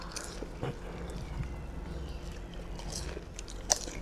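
Close-up eating sounds of fuchka (pani puri): crisp puri shells crunching and mouths chewing and smacking, with one sharp click near the end.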